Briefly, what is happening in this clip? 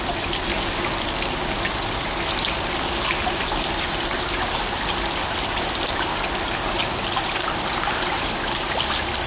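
Water falling from a garden water-curtain waterfall and splashing steadily into a pond: an even, unbroken rush of water with many small splashes.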